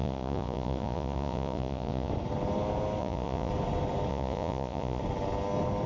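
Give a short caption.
Small motorcycle engine running hard on the move, its pitch climbing and levelling off several times as the throttle opens and closes. A dense low rumble of wind and road noise runs underneath.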